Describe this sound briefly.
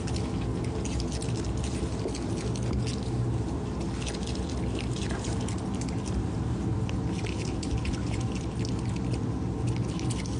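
Otter chewing crunchy snack biscuits, with scattered short crunches and clicks over a steady low hum.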